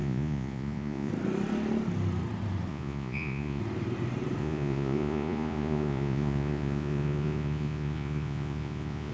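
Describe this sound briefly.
Street traffic: cars and motorcycles passing on a city street, engine and tyre noise throughout.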